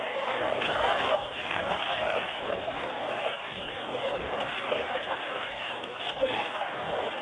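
Wet trickling and sloshing of mud and water as a baby elephant wallows at a muddy waterhole, over a steady hiss with faint scattered crackles.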